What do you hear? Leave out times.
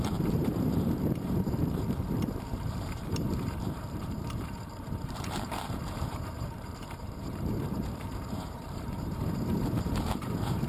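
Wind rumbling across a handlebar-mounted GoPro Hero 2's microphone on a moving bicycle, with road noise.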